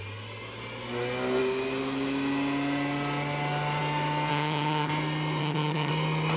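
Hamilton Beach Model 40 triple milkshake mixer, center spindle motor starting on low speed: its hum rises in pitch for about two seconds as the motor spins up, then runs steadily. Right at the end the pitch jumps up as the switch is moved to the next speed.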